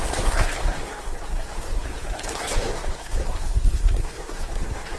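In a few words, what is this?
sea waves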